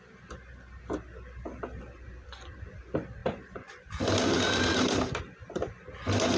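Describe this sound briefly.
Electric domestic sewing machine stitching in stops and starts.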